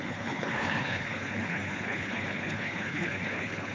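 Steady, even background hiss with no speech, like room noise from a fan or air conditioner picked up by the microphone.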